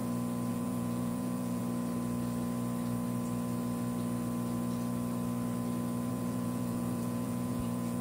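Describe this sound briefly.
Steady low electrical hum made of several even tones, unchanged throughout.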